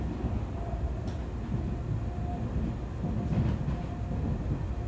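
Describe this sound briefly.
Interior noise of an EMU3000 electric multiple-unit train on the move: a steady low rumble from the wheels and running gear, with a faint whine that comes and goes and a few light clicks.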